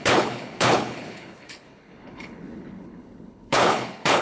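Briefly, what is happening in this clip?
Gunfire from a short-barrelled 5.56 AR pistol with a 10.5-inch barrel.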